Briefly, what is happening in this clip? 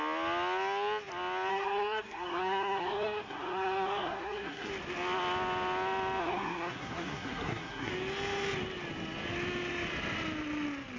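Kawasaki ZX-6R's inline-four engine heard onboard at racing speed.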